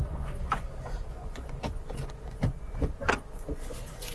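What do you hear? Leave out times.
Toyota Hiace van's engine running at low speed as the van creeps forward to park, with scattered short clicks and crunches from its tyres rolling over gravel and dry ground.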